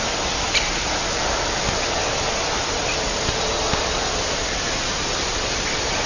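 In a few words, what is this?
wood pigeon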